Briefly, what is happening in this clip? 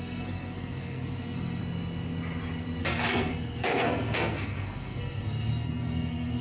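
Rollback tow truck's engine running steadily with its bed tilted down for loading.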